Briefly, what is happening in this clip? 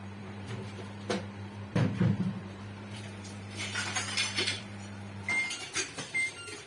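Samsung microwave oven running on test with a new magnetron, its high-voltage transformer giving a steady mains hum, a sign that the oven is heating.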